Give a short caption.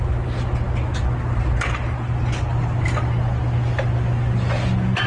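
Portable cylinder boring bar running on a small-block Chevy 327 block with a steady low hum, as the cylinders are bored .060 over. A few sharp metallic clinks come through.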